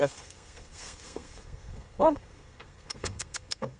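Dry hay rustling, then a quick run of about seven sharp knocks near the end as a goat moves about in its wooden pen.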